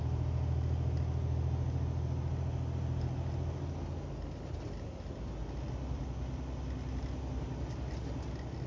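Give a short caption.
Vehicle engine droning low with road and tyre noise, heard from inside the cab while driving.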